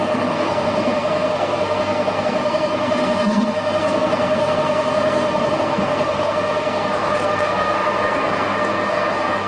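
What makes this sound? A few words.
lathe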